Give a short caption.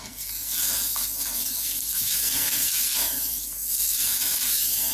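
Granulated sugar being poured into a Thermomix mixing bowl.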